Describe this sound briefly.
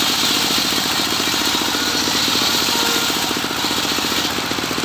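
Homemade engine-driven circular sawmill running steadily while its blade saws a cempaka log lengthwise into boards, a higher sawing whine coming and going over the steady engine.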